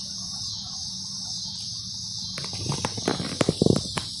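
Steady high chirring of crickets, with a cluster of sharp close crackles and taps about two-thirds of the way in as a Mentos roll's paper wrapper is peeled and the candies handled.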